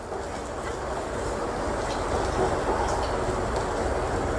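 Onion-and-spice masala sizzling in a hot nonstick frying pan after a splash of water is added, with a wooden spatula scraping and stirring through it. The sizzle swells just after the start and then holds steady.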